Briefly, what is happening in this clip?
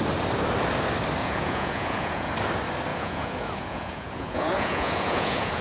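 Ocean surf washing on the shore, with some wind on the microphone.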